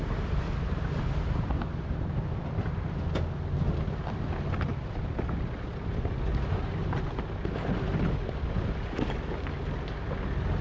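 A Nissan Patrol 4WD's engine running low and steady as it crawls over rocks in a creek bed, with occasional sharp knocks and crunches from the tyres and underbody on stones. Wind buffets the microphone.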